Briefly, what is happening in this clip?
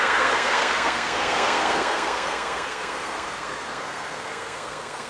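DR class 112 (V100) diesel-hydraulic locomotive running under load as it approaches, hauling a dead steam locomotive.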